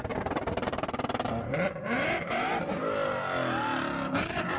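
Car engines revving hard on a two-step limiter, the exhaust crackling with a rapid string of pops for the first couple of seconds, then revs rising and falling.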